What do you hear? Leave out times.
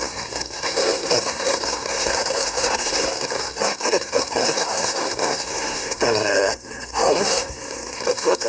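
FM radio static from a TEF6686 receiver tuned to a weak, distant station: a steady hiss.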